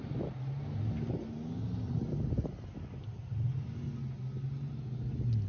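Four-wheel-drive vehicle engine working hard under load while towing a boat trailer up soft beach sand. Its pitch rises near the start, holds steady through the middle, and drops off about five seconds in as the throttle comes back.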